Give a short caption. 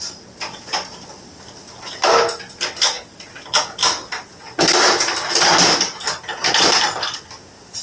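Scattered clicks and knocks of an upright vacuum cleaner being handled and its cord let out, the vacuum switched off.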